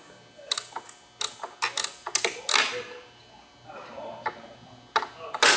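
Irregular sharp plastic-and-metal clicks and clacks as the motor operator on an ABB Tmax T6 circuit breaker is worked by hand, about a dozen in all, in two clusters, the loudest near the end.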